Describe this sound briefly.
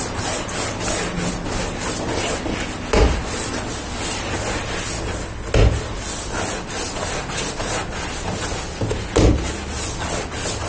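Hands kneading and shaping soft yeast dough on a granite countertop: faint rubbing and kneading, with four dull thumps as the dough is pressed or dropped onto the stone.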